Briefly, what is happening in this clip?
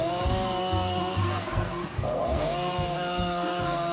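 Two-stroke chainsaw revving and cutting into a fallen konara oak log, shaving away its soft rotten wood.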